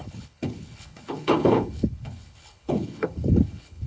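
Flat paintbrush stroking and dabbing paint over an adhesive stencil on a truck's steel door, in irregular rubbing strokes about once a second.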